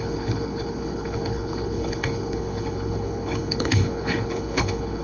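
Small, sharp metal clicks and taps of a little screwdriver working on the brushes and brush holder of a power window motor. There are four of them, the loudest about four seconds in, over a faint steady hum.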